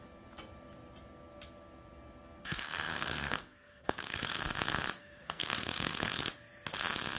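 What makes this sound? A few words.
MIG welder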